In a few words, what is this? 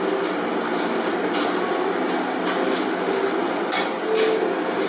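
dishes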